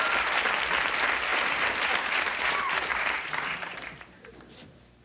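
Studio audience applauding, the clapping fading away about four seconds in.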